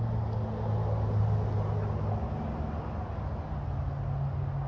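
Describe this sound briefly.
A vehicle engine running with a low hum.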